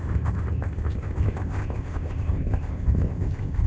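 A dog licking whipped cream off a paper plate: many quick, irregular wet lapping clicks over a low rumble.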